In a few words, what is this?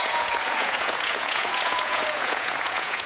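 audience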